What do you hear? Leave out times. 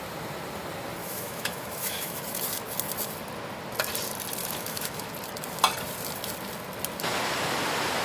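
Sausages sizzling in a small aluminium pot over a canister gas stove, with sharp clicks of metal tongs against the pot as they are turned.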